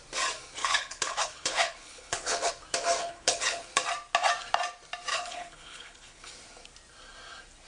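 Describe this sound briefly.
A metal spoon scraping the last of the cream of mushroom soup out of its can.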